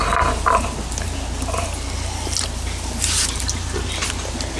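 A stone muller scraping and knocking on a flat stone grinding slab (shil-nora), with two sharp knocks about half a second and half a second in, then a short rustle of dry sticks being handled.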